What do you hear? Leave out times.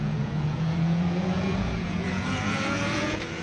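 A pack of GT race cars passing one after another at speed, their engines revving and rising in pitch as they accelerate.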